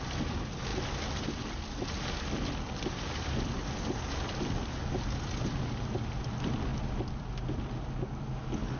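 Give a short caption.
Wind and rain hitting a vehicle, heard from inside the cabin over a steady low rumble of the vehicle, with a few brief gusts.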